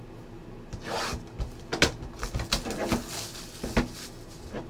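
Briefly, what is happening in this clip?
Small cardboard trading-card hobby boxes being handled and opened on a table: irregular knocks, clicks and scrapes.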